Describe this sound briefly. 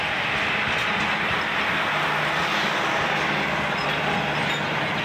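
Pakistan Railways passenger coaches of a departing express rolling past close by, a loud, steady noise of wheels running on the rails with a low steady hum underneath.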